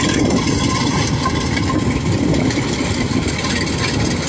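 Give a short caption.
Thai-built 105 rice combine harvester running under load as it cuts and threshes ripe rice.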